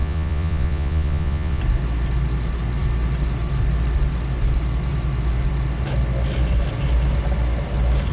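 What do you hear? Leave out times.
Steady low hum of a rod-wrapping machine's motor, turning a fishing rod in its chuck while thread is wound on over a guide.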